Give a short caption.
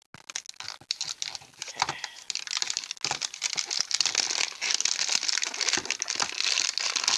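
Plastic wrapping crinkling and tearing as it is pulled off a Hairdooz shampoo-bottle toy capsule.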